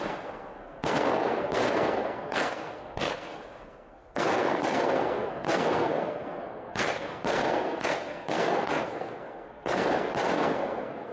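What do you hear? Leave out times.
Small consumer firework battery (cake) firing shot after shot, together with bird-scarer shells.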